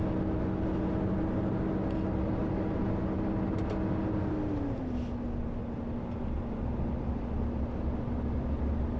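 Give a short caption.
Truck's diesel engine running steadily under way with a low rumble, heard from the cab.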